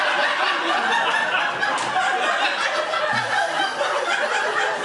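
Audience laughing at a stand-up joke: many people laughing and chuckling at once, holding steady.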